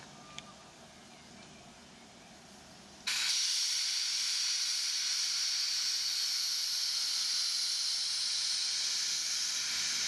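Steam hissing from a steam locomotive, class 38 (Prussian P 8) 38 3199, starting suddenly about three and a half seconds in and then holding steady and loud. Before that there is only a quieter low rumble.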